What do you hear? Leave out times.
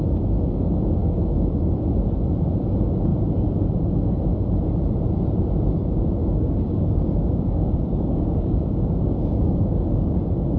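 Steady low cabin drone inside a Boeing 737 airliner, the engines and airflow heard as an even rumble that holds constant throughout.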